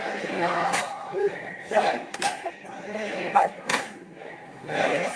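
A group of mourners performing matam, beating their chests with their hands in unison, the slaps landing together about every one and a half seconds. Between the strikes a crowd of men chant and call out.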